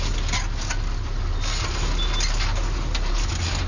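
A vehicle's engine running and its body rattling as it drives over a rough, rutted dirt road, heard from inside the cabin: a steady low rumble with scattered knocks and rattles.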